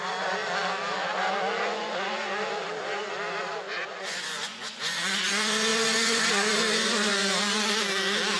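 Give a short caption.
Motocross bikes racing, their single-cylinder engines revving and shifting pitch as they accelerate and pass.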